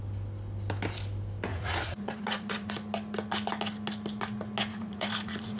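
A metal spoon scrapes and taps against a plastic mixing bowl as thick cream is scraped out into a baking tin. It is quiet at first, then from about two seconds in comes a quick run of sharp clicks and scrapes. A steady low hum runs underneath.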